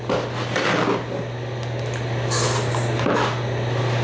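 Measuring sugar into a stand mixer: a few knocks of a measuring cup against a plastic bin and the steel mixer bowl, with a short hiss of sugar pouring about two and a half seconds in, over a steady low hum.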